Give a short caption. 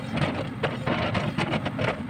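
JCB tracked excavator's diesel engine running steadily under load, with frequent sharp knocks and clatter of the steel bucket striking earth and rock as it digs and loads a tipper truck.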